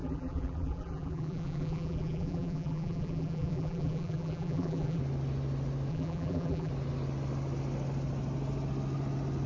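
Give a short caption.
Light helicopter's engine and rotor running steadily, heard from inside the cabin as a loud, even hum.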